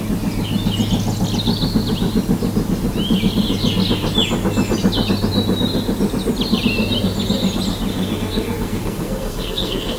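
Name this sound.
bird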